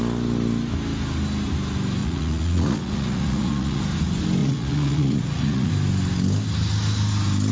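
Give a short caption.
Fiat 126's small air-cooled two-cylinder 650cc engine running and revving.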